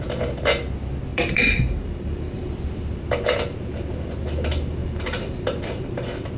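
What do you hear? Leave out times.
Small metallic clicks and clinks of a bolt being started by hand into the sheet-metal shroud of a Tecumseh HM80 engine.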